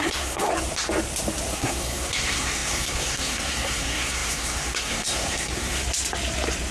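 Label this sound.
knife chopping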